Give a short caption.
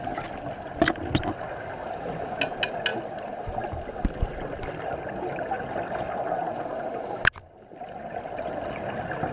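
Underwater sound of scuba diving: steady bubbling and hiss from a diver's regulator exhalations.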